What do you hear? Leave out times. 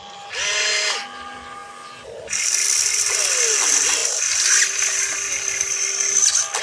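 Electric motors of an RC excavator whining in short runs as the cab swings and the boom and bucket move, each whine rising in pitch as it starts and falling as it stops.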